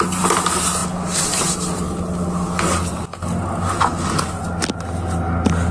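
Hands kneading soft chapati dough in a plastic basin: irregular squishing, scraping and small knocks against the basin, over a steady low hum.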